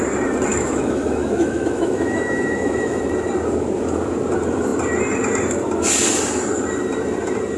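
Steady drone of engine and road noise heard from inside the cabin of a moving vehicle, with a short hiss about six seconds in.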